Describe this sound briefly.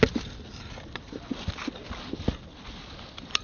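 Hand saw cutting through a branch resting on a wooden stump, in steady back-and-forth strokes.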